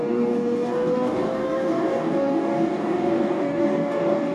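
Electric stand mixer running, beating carrot cake batter: a steady motor whine that rises a little in pitch about two seconds in, then holds.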